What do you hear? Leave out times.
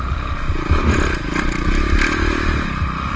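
Dirt bike engine revving up and down as it is ridden over a rough trail.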